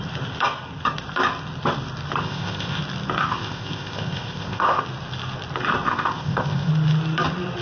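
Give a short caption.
Metal spatula scraping and knocking against a steel frying pan as flattened rice (poha) is stirred, in irregular strokes over a steady low hum.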